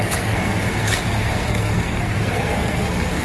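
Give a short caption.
Steady low mechanical hum, with a few faint sharp clicks scattered through it.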